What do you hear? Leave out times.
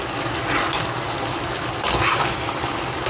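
Vegetable sauce sizzling in a pan on the stove.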